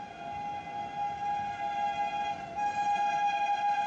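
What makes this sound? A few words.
train horn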